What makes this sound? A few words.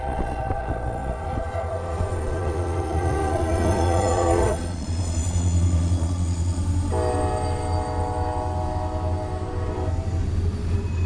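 freight train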